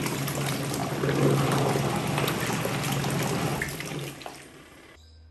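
Folding portable washing machine running: water and clothes sloshing and churning in the tub over the steady hum of its small motor. The sound dies away about four and a half seconds in as the machine stops on its own when its timer knob runs down.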